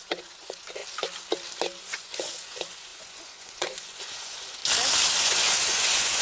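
Metal spatula scraping and tapping against a hot wok as garlic and shrimp paste are stir-fried, over a light sizzle. About four and a half seconds in, liquid hits the hot pan and a loud, steady sizzling hiss starts.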